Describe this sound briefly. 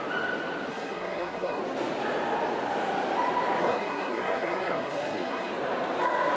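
Dogs barking and yipping in short high calls over the steady chatter of a crowd.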